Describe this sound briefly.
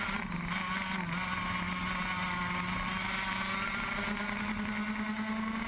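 Racing kart engine at full race pace, heard from onboard.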